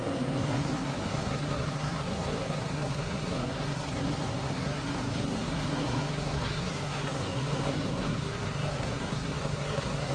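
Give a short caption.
Volvo crawler excavator's diesel engine running steadily under working load while it handles demolition debris with a sorting grab.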